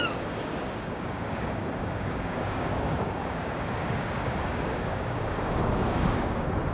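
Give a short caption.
Steady wash of sea surf and waves with wind.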